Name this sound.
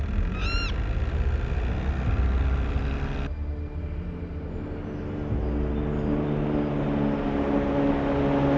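motorboat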